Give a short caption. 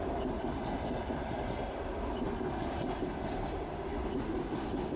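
Express passenger train hauled by an EP1M electric locomotive passing close by at speed. The coaches' wheels clatter over the rail joints in a steady run of clicks.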